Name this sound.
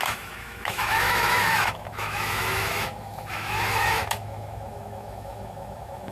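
RC vehicle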